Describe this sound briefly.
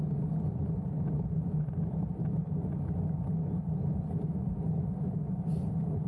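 Steady low rumble of a running motor vehicle, with a constant hum.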